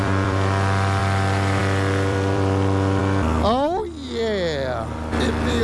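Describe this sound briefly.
Paramotor engine and propeller at launch.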